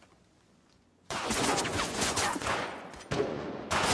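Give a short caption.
Many handguns firing at once in a rapid, continuous volley of shots.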